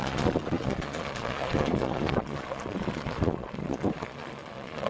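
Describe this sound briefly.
Chevrolet Silverado 2500HD pickup with a 6.0 L gas V8 driving off across gravel, its engine and tyres on the loose stones growing steadily fainter as it moves away.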